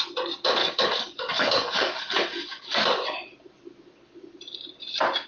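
Kitchen clatter of dishes and utensils being handled on a counter: a quick run of knocks and clinks lasting a few seconds, then a couple more near the end.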